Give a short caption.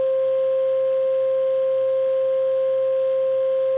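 Steady 528 Hz pure tone, held unchanged throughout, with a fainter tone an octave above it.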